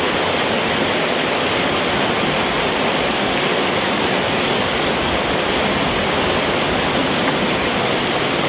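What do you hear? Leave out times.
Water rushing and cascading through a culvert pipe where a beaver dam is being broken open: a steady, unbroken rush as the flooded pond drains.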